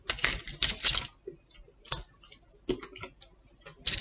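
Crisp clicks and crackles of pizza being torn apart by hand over aluminium foil and eaten: a dense run of crackling about a third of a second in, lasting about a second, then a few scattered single clicks.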